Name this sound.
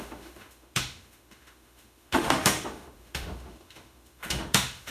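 basketball hoop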